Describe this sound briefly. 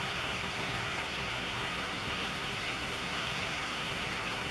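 Loud, steady cabin noise of a Helijet Sikorsky S-76 helicopter in flight: engine and rotor drone.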